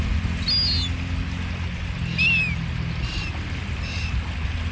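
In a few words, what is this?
gull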